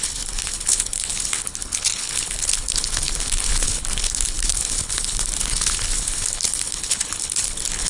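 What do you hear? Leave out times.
Fingers scratching and rubbing a round woven straw coaster held close to the microphones: a continuous dry, crackly rustle made of many fine clicks, swelling and easing in waves.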